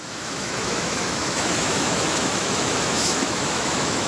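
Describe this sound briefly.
A swollen, fast-flowing mountain river rushing over boulders.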